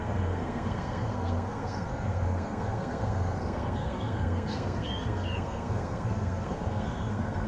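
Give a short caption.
Outdoor background of a steady low rumble with a pulsing hum, over which a few faint, short, high bird chirps come now and then, often in pairs.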